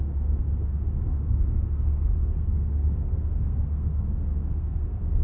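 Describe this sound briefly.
Steady low rumble of a car driving at cruising speed, road and engine noise heard from inside the cabin.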